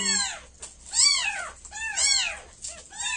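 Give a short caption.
Week-old kittens mewing.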